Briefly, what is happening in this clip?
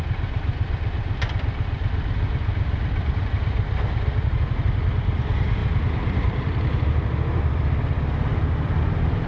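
Motorcycle engine idling with a steady low pulse while stopped in traffic.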